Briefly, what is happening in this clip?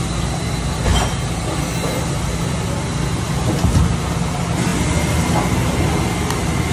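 Steady low machine hum under a constant background noise.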